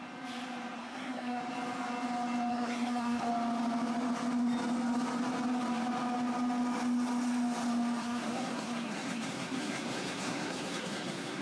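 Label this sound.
freight train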